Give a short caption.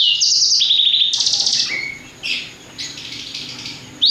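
A blacksang, a hybrid finch bred from a blackthroat and a sanger, singing in loud, high phrases of rapid trills and fast repeated down-slurred notes.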